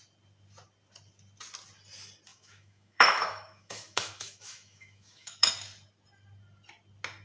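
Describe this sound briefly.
Kitchen clatter.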